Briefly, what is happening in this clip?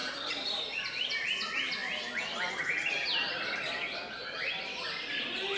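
White-rumped shamas (murai batu) singing, several birds overlapping in a dense, unbroken tangle of quick whistles, chirps and sweeping notes.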